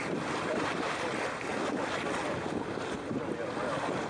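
Wind buffeting the microphone over water rushing along the hull of a sailboat under way. It is a steady, fairly loud rush that cuts in sharply just after the start and cuts off abruptly at the end.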